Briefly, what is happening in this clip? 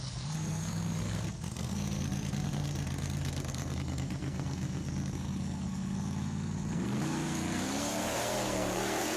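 V8 formula offroad buggy engine revving and running on the throttle.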